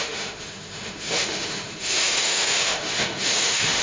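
Rustling of a waterproof mattress protector's fabric as it is pulled up and handled at the mattress corner, a few swishes with the loudest two in the second half.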